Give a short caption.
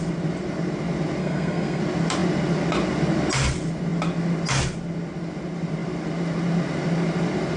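Steady electrical machine hum with sharp metal clinks and taps as aluminum sheet parts are handled and fitted together.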